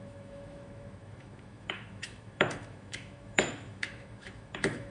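Stone pestle pounding boiled garlic and green chillies in a stone mortar: sharp stone-on-stone knocks about twice a second, some with a brief ringing, starting about two seconds in.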